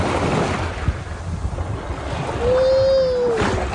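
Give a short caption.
Small waves washing and splashing in shallow water at the shoreline.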